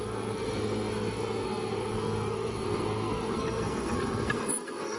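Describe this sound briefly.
Diesel engine of heavy earthmoving machinery running steadily under load.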